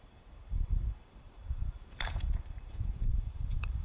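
A croquet mallet striking a ball once, a single sharp crack about two seconds in, over a low background rumble. A fainter click follows near the end.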